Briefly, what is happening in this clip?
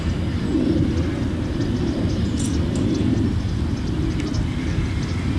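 Outdoor ambience: a steady low hum, with faint, scattered chirps of small birds.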